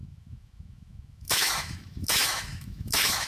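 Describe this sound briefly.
Smith & Wesson 929 9mm revolver firing.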